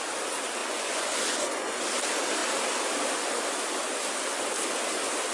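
Small waves breaking and washing up a sandy beach: a steady surf hiss.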